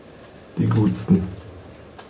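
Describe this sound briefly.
Scattered bursts of rustling and handling noise with a few short, low vocal sounds, echoing in a small concrete room.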